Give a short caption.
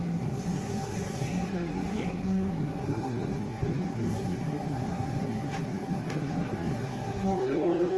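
Electric suburban train at a station platform giving a steady, loud hum.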